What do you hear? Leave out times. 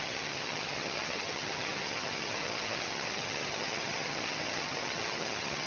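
Dry coffee huller running with a steady rushing machine noise as hulled coffee beans pour from its chute into a plastic basket.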